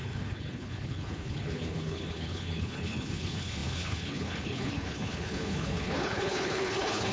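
A procession of motorcycles and sidecar outfits riding past, their engines running in a steady low rumble. Near the end one engine rises in pitch, holds, then starts to fall.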